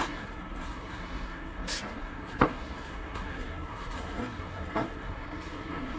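Footsteps climbing stone steps: four sharp scuffs and knocks spaced a second or more apart, over a steady low rumble.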